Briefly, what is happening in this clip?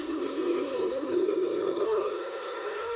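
Steam hissing with a low steady hum.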